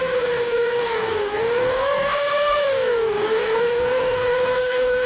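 Racing quadcopter's Emax 2204 2300kv brushless motors and three-blade 5045 props whining, recorded by the onboard camera. The pitch wavers with throttle, dipping about one and a half seconds in and again just past three seconds before climbing back.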